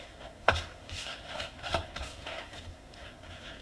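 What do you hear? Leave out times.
Irregular crinkles and clicks of a disposable aluminium foil pan as gloved hands shift and straighten raw chicken wings in it.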